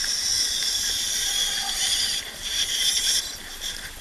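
Electric RC rock crawler's motor and gears whining thinly as it crawls over rocks, dropping out briefly a couple of times as the throttle is let off.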